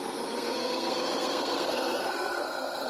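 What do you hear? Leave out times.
Simulated V8 truck engine sound from the Tamiya 1/14 Knight Hauler's sound unit, playing through its small speaker as the truck drives, the engine note shifting up and down a couple of times.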